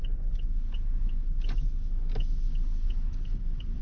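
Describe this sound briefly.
Toyota Kijang Innova Reborn's 2GD-FTV 2.4-litre four-cylinder turbo diesel and road noise heard while driving: a steady low rumble with a few sharp knocks.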